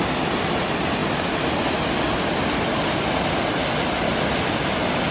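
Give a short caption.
Waterfall pouring out of an old mill's brick ruins and down over rock ledges into foaming rapids: a steady, even rush of water.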